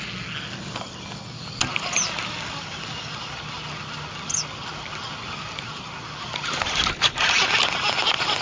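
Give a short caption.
Buzzbait being cast and reeled back from the bank.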